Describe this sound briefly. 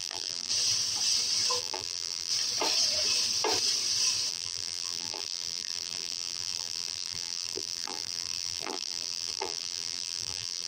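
Sliced onion and garlic sizzling faintly in oil in a frying pan.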